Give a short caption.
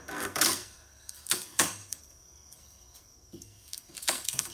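Homemade wall-mounted kindling splitter being worked: a series of sharp knocks and cracks of steel on wood as pieces of kindling are split and handled, in three loose clusters, with a faint steady high whine underneath.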